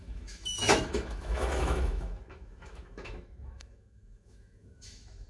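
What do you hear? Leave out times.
Elevator doors closing: a bump.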